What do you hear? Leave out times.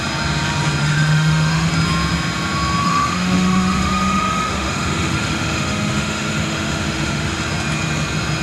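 Inside a Solaris Trolino 12 trolleybus on the move.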